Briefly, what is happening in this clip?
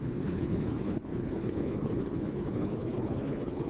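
Kawasaki Ninja 300's parallel-twin engine running under way, heard from the rider's position with a steady wind rumble on the microphone.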